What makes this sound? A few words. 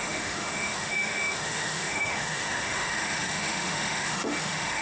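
appliance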